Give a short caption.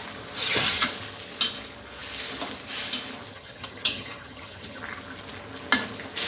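Coconut-milk curry simmering in a metal wok over a gas flame.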